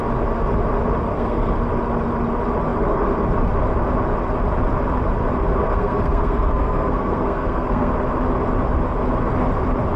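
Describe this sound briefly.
Lyric Graffiti electric bike riding along a paved street: a steady rush of wind and tyre noise, with a faint steady hum from the drive underneath.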